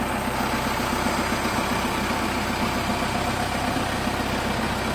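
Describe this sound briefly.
A vehicle running steadily: a continuous, even mechanical rumble with no breaks.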